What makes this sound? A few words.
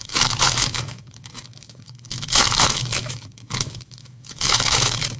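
card pack wrapper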